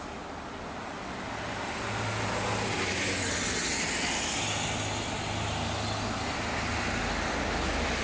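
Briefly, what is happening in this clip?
A motor vehicle passing by on a road.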